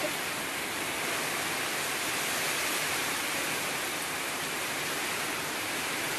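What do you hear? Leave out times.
Heavy rain pouring down in strong wind: a steady, dense rush of water.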